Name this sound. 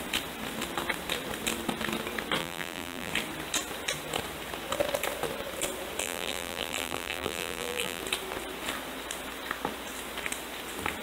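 cat eating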